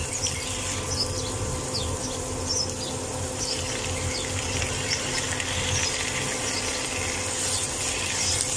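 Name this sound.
frying food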